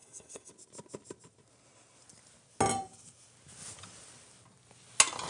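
Stainless steel mixing bowls clinking: light taps and scraping as sifted flour is tipped from one steel bowl into a stand mixer's bowl, then a single louder clank about halfway through as the empty bowl is set down, and a metallic clatter at the mixer near the end.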